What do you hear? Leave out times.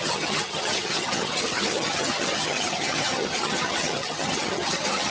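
Hailstones pelting corrugated tin roofing, a dense, unbroken clatter of many small impacts.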